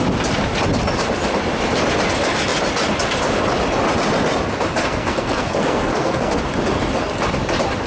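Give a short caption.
Narrow-gauge passenger train heard from aboard one of its coaches: a steady rumble and clatter of the cars' wheels on the track, with many sharp clicks.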